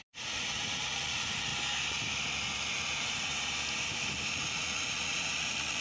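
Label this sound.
tractor engine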